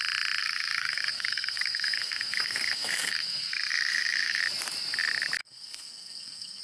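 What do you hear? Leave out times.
Cicadas singing.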